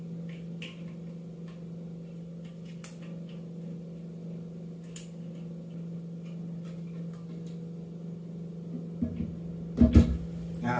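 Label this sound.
toilet seat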